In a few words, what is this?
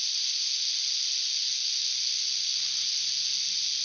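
rattlesnake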